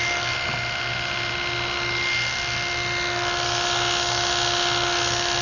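Electric pet clippers running with a steady buzz.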